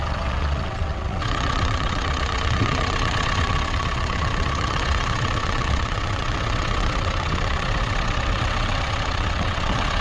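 Massey Ferguson tractor engine running steadily while pulling a mounted plough.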